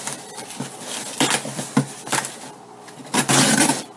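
A knife cutting the packing tape on a cardboard shipping box: a couple of sharp clicks, then a longer, louder slicing stroke near the end.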